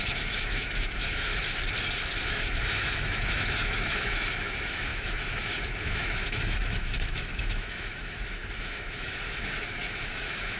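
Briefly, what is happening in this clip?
Motorcycle on the move.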